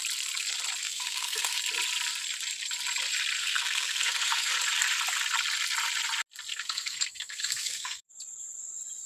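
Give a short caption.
Fish frying in oil in a wok over a wood fire, a steady crackling sizzle.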